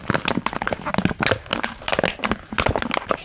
Crushing an empty plastic bottle